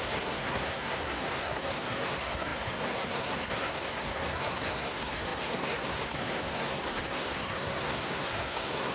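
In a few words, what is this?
firecrackers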